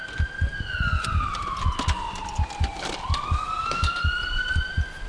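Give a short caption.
Emergency vehicle siren wailing.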